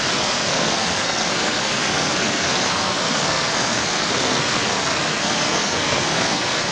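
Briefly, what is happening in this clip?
Tatsusawa Fudo Falls, a broad curtain waterfall, pouring onto rocks in its plunge pool: a steady, even rush of falling water.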